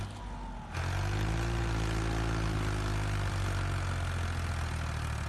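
Tractor engine running steadily, louder and steadier from about a second in.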